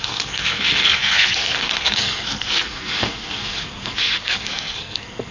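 Paper rustling and crinkling, with scattered light clicks, as large painted sheets are handled and swapped.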